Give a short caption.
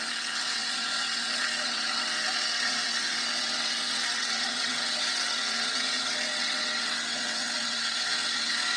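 Scroll saw running steadily with its blade cutting through a hand-fed board: a constant machine hum and buzz that stays even throughout.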